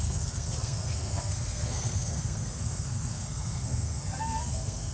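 Outdoor ambience: a steady low rumble and a steady high hiss, with a couple of faint short chirping calls about a second before the end.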